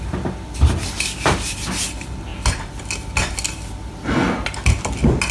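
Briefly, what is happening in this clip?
Wooden rolling pin rolling out pastry dough on a wooden board, with irregular knocks and clatter as the pin rolls and bumps the board.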